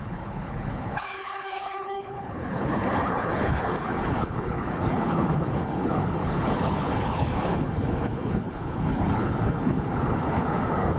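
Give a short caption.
A train approaching, its rumble growing steadily louder.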